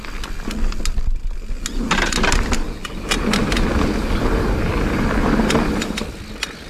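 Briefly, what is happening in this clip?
A mountain bike being ridden: wind rumbling on the microphone and tyre noise.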